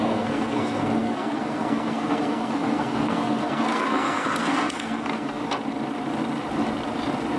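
Bench drill press running steadily, its bit drilling rivet holes through layered Kydex sheet into a wooden backer block: a motor hum under a continuous cutting noise that stops abruptly at the end.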